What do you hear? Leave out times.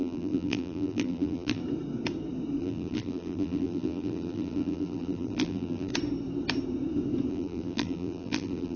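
Hand hammer striking a red-hot steel leaf spring on a steel block anvil.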